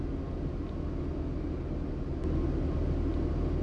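Steady low background hum and rumble with no speech.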